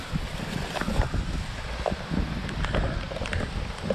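Thin plastic bag crinkling and rustling as it is handled, over low wind buffeting on the microphone.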